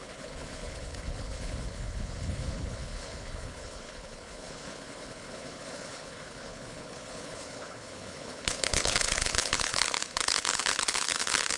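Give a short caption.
Kimbolton Glittering Gemstones firework fountain burning with a steady hiss of sparks.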